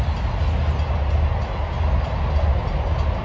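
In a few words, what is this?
freight train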